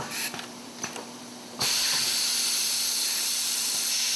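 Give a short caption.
Semi-automatic C-frame riveter cycling from hole to hole.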